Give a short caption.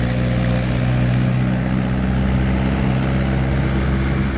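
A steady engine running with a low, even hum.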